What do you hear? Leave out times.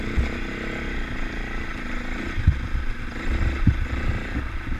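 KTM trail bike engine running as the bike rides a rutted grassy track, the revs rising and falling with the throttle. A gusting low rumble from wind on the microphone and occasional knocks from bumps run underneath.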